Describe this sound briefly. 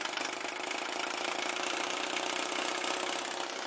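Homemade internal combustion engine running steadily under load, driving a generator.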